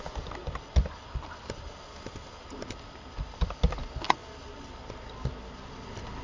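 Irregular computer keyboard key presses and mouse clicks, a few sharper taps about a second in and around four seconds in, over a steady low hum.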